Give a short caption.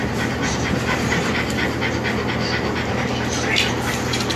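A dog panting faintly and steadily.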